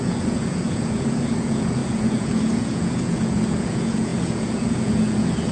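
Steady outdoor background noise: a constant low hum with faint steady high-pitched tones above it and no distinct events.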